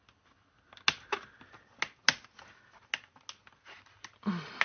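Sharp, irregular plastic clicks as a thick plastic half-page lifter is snapped onto the 2-inch discs of a disc-bound planner, several separate clicks over a few seconds, the loudest about a second in, just after two seconds and near the end.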